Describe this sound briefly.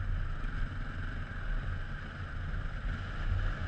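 Four-stroke single-cylinder engine of a 2006 Beta RR450 trail bike running steadily as it is ridden along a dirt track, with wind on the microphone.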